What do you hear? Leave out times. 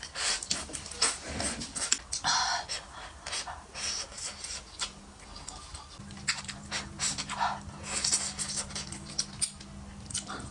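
Close-miked eating sounds: noodles being slurped and wet chewing, with many quick lip smacks and mouth clicks and short breaths through the nose.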